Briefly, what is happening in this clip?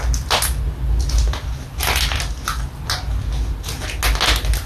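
Black Nike Air Max Tn sneakers treading and grinding on a pile of dry husks, giving irregular crackling and crunching.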